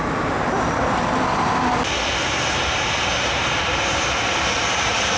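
Jet noise from a twin-engine business jet climbing away, then an abrupt cut, about one and a half seconds in, to a Boeing 737's CFM56 turbofans at taxi power: a steady rumble with a high, even whine on top.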